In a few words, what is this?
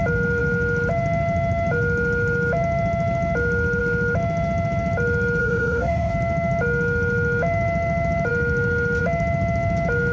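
crossing alarm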